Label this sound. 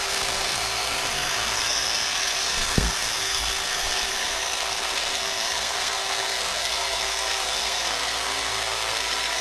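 paint sprayer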